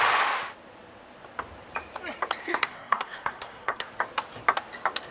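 Celluloid-type table tennis ball being struck back and forth in a fast rally: a quick, uneven run of sharp clicks, several a second, from bats and table, starting about one and a half seconds in.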